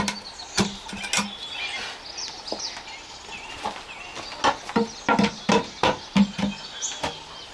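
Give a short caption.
Machete chopping into a hollow bamboo tube.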